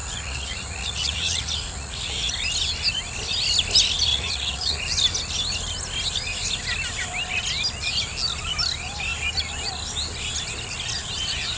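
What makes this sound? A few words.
birds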